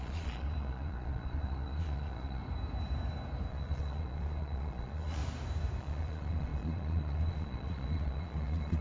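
Norfolk Southern diesel-electric locomotive's engine rumbling steadily as it creeps slowly past, with a brief hiss about five and a half seconds in.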